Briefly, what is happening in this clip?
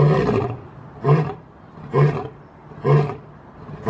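Lion roaring bout: a few long, full roars.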